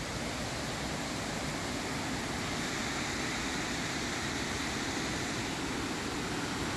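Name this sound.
waterfall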